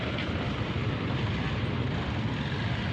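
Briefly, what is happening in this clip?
Steady road traffic noise from cars and motorcycles running along the street.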